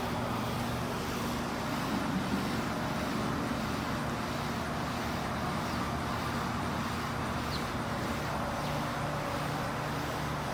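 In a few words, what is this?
cat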